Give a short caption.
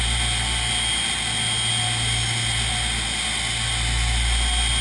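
Four Wright R-3350 radial engines of a B-29 Superfortress droning steadily in flight, heard from inside the nose cockpit as a low rumble that swells and fades.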